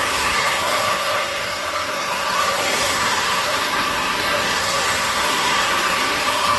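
Corded heat gun running steadily, its fan blowing with a steady whine while it shrinks a heat-shrink clamp onto a coolant hose. Near the end it is switched off and the whine falls away as the fan spins down.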